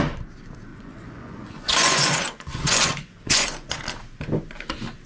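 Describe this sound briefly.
Plastic LEGO bricks and plates being handled: pieces clicking onto a baseplate and clattering against each other, in many separate clicks and short rattling bursts.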